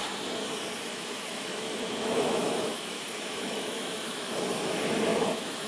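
Dyson cordless vacuum running with the Pet groom tool, a steady whooshing rush of suction that swells louder twice.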